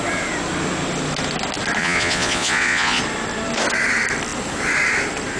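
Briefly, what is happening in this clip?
Crows cawing several times in short single calls.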